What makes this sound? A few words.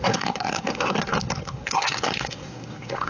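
water splashing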